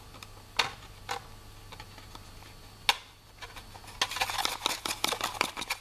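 Small clicks and light knocks of a hand-held vacuum-formed plastic case and its fitted screws being handled, a few single clicks first and then a quick run of small clicks about two-thirds of the way through.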